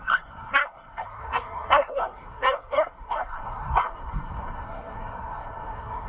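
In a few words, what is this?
dog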